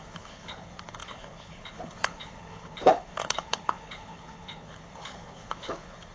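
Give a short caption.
Small irregular clicks and ticks of an electric blanket control unit's knurled setting dial being turned by hand and its switch working.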